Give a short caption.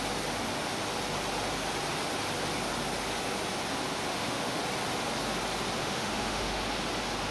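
Roller flour mill machinery running.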